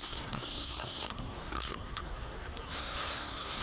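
Fishing reel's clicking ratchet, heard in several short high-pitched bursts while a hooked fish is played.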